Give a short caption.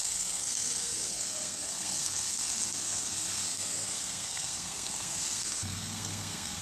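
Crumb-coated fish fingers deep-frying in hot oil: a steady sizzle with light crackling.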